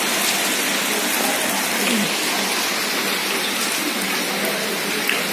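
Heavy rain falling steadily onto standing floodwater, a constant even hiss, with one brief sharp click about five seconds in.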